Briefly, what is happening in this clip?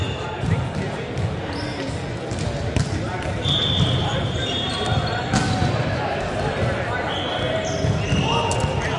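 Indoor volleyball in an echoing sports hall: athletic shoes squeak briefly and often on the wooden court. The ball thuds as it is bounced and hit, and players call out to each other.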